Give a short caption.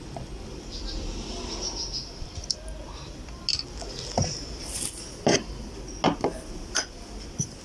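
Small plastic jars and containers being handled and set down on a cloth-covered table: a string of about ten light clicks and knocks, irregularly spaced.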